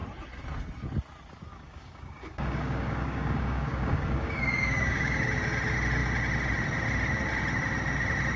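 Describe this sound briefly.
Diesel engine of heavy earth-moving machinery running steadily.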